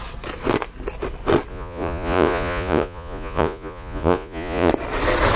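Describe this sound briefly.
Crushed ice being bitten and chewed close to the microphone: a dense, uneven run of sharp crunches and crackles. A metal spoon digs into crushed ice in a plastic tub at times.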